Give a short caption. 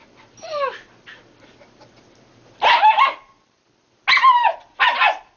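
Shiba Inus play-barking.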